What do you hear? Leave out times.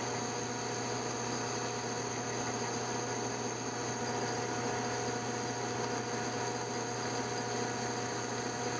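Metal lathe running and turning a steel shaft with a carbide insert, a steady machine whine with cutting noise from the tool in the cut.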